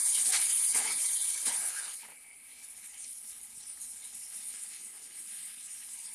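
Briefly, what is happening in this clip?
Hot oil sizzling as food fries.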